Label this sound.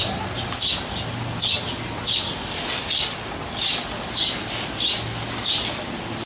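bird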